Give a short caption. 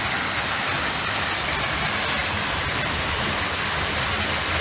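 Steady rushing noise.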